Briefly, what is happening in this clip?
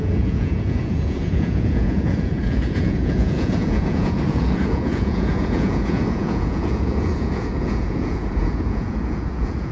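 Freight cars of a CN manifest train rolling over a steel railway bridge.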